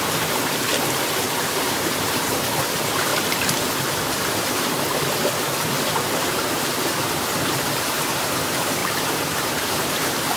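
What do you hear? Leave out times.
Steady rush of a shallow stream running over rocks.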